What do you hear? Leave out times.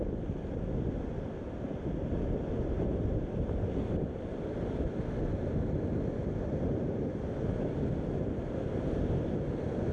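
Whitewater rapids of the Beas River rushing and churning around a raft, a loud, steady roar of water.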